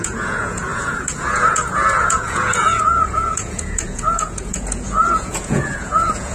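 About a dozen sharp clicks and snaps as a gun-style lighter is worked at the end of a matchstick chain and the matches catch and flare; they stop about four and a half seconds in. Birds call repeatedly in the background with short, pitched calls.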